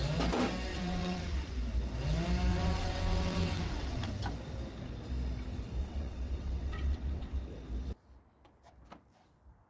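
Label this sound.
hammer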